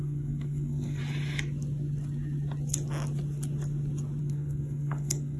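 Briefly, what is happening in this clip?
Steady low hum throughout, with scattered faint clicks and taps from a budgerigar's beak as it pecks and plays with an elastic band on a cloth-covered table.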